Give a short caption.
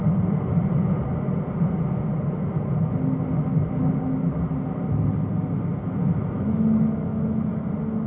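Scania truck's engine and road noise picked up inside the cab by the dashcam.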